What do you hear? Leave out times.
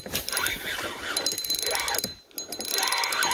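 Spinning reel being cranked, a fast run of fine clicks with a thin whine, as a hooked fish is reeled in.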